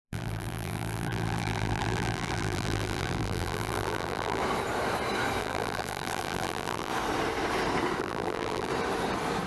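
Amtrak passenger train running past at speed, a steady rush and rumble of wheels on rail, with a brief high squeal near the end.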